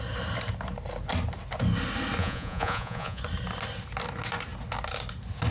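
Small charger box being handled and turned over in the hands: scattered light clicks, taps and rustling, with a couple of sharper clicks about a second in and near the end.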